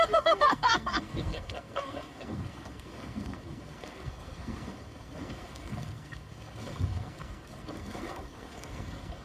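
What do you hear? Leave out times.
Water sloshing and splashing around people wading in a river.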